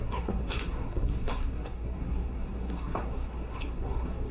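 A person chewing a tuna sandwich with the mouth open, a few soft wet smacks and clicks spread through, over a low steady hum.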